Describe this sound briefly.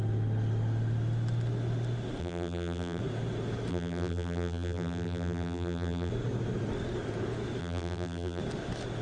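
Vehicle engine running under way with road noise. Its pitch steps down and back up several times as the speed changes.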